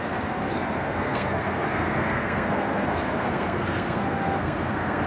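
Steady harbour ambience: an even low rumble and hiss, with a faint thin tone coming and going and a few faint clicks.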